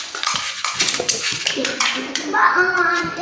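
Crinkling and clicking of toy packaging being handled, a quick string of short rustles and taps. About one and a half seconds in, a young child's drawn-out wordless vocalizing starts and runs over the handling.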